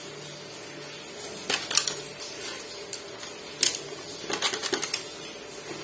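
Banana leaves crackling and rustling as they are rolled and folded by hand into lontong wrappers, a few short crisp crackles a couple of seconds apart.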